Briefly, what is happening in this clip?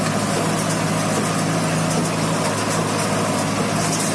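Mahindra 575 Yuvo tractor's diesel engine running steadily while it drives a square baler through the PTO shaft.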